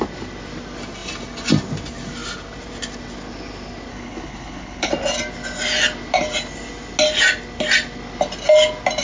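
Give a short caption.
A plastic spoon scraping and tapping in a fine strainer as oat milk is worked through it, a steady string of short clicks and scrapes.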